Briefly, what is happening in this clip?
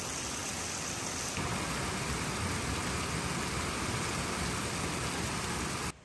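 Heavy, steady rain.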